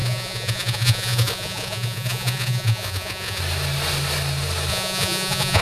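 School bus engines running and revving in a demolition derby arena, their low hum rising and falling in pitch, with crowd chatter underneath.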